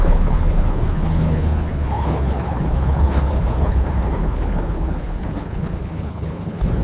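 Car engine running low as a vintage sedan rolls slowly up a driveway and draws to a halt, the rumble easing off toward the end.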